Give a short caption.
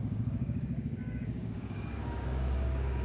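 Road traffic.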